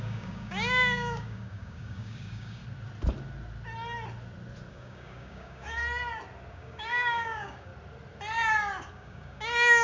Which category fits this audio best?
Soundscapes > Nature